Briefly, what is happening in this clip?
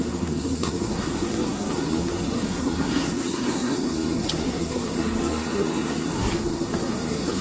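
Fuel dispenser's pump motor humming steadily while petrol flows into a motorcycle's tank, with a few light clicks.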